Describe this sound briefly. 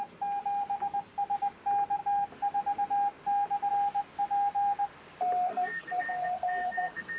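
Morse code (CW) from an amateur radio transceiver.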